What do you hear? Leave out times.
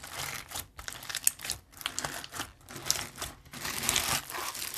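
Styrofoam balls packed in clear slime crackling and crunching against each other as hands squeeze, press and pull the slime.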